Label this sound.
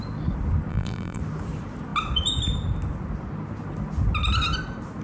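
monkey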